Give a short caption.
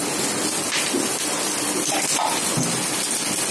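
Wheat-flour pancake frying in ghee in a cast-iron pan: a steady sizzle with a few sharp pops scattered through it.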